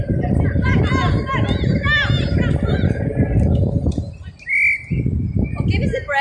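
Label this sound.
voices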